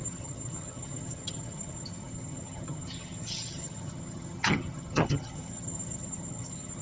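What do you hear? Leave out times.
A steady low mechanical hum of machinery running.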